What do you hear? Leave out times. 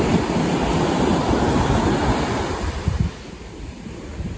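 Ocean surf breaking and washing up a sandy beach, with wind buffeting the microphone.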